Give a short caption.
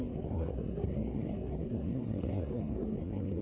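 Wind from a paraglider's flight rushing over the camera microphone: a steady, loud, low rumbling rush that barely changes.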